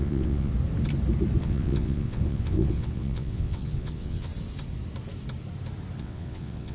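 Car cabin sound while driving slowly: a low engine and tyre rumble that grows steadily quieter as the car slows for a stop sign and turns, with a short hiss about four seconds in.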